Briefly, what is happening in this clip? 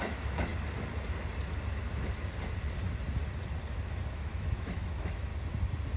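Two-car KiHa 40 diesel railcar set pulling away: its diesel engine drones steadily under power.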